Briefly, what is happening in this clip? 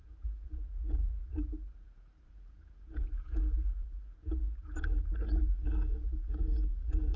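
Choppy water slapping and splashing against a small sailboat's hull, heard from a camera at the waterline, over a heavy low buffeting rumble from wind and water on the microphone.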